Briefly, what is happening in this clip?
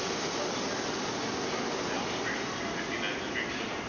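R32 subway train passing through the station at speed without stopping.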